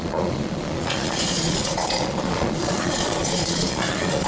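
Whole dry spices (cloves, cardamom, mace, stone flower) sliding off a plastic plate into a stainless steel mixer-grinder jar: a few light, scattered clicks and taps against the metal.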